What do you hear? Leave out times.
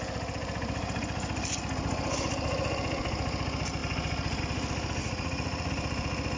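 A small engine running steadily at idle.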